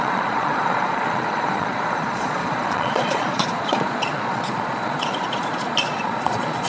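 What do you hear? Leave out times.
Tennis ball knocks.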